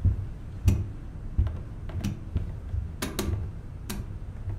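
Irregular sharp clicks and taps, about seven over a few seconds, over a faint low hum.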